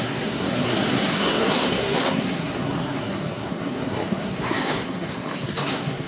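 Several motor scooters running slowly together, heard from the back of one, with engine and road noise and a few sharp knocks along the way.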